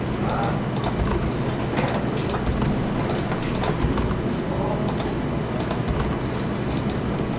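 Computer keyboard keys and mouse buttons clicking irregularly, a few clicks a second, over a steady low hum.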